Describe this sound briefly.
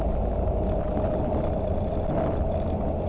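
Volvo 8900LE city bus driving, with a steady engine and drivetrain rumble and a steady whine. Sharp rattles and knocks come again and again throughout, as from fittings shaking over bumps.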